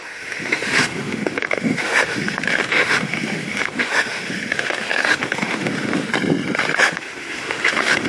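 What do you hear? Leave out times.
Long-distance Nordic skate blades scraping and gliding on natural lake ice, stroke after stroke, with many short sharp scratching strokes.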